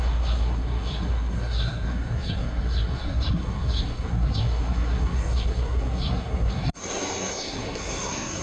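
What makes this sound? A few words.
birds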